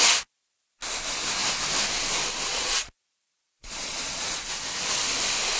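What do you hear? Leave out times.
Bristle scrub brush rubbed in long strokes.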